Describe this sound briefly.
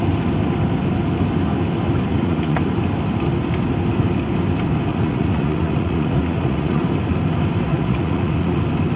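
Steady cabin noise inside an Airbus A380 descending on approach to land: a constant low rumble and rush of the engines and airflow, heard from a window seat over the wing.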